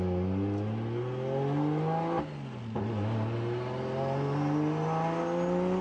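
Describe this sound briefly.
Nissan Skyline R34 GT-R's straight-piped RB26 twin-turbo straight-six, heard from inside the cabin, accelerating through the gears.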